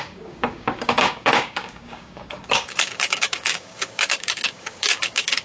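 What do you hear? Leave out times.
Plastic lip gloss and lipstick tubes clicking and clattering against each other and an acrylic drawer organizer as they are moved by hand.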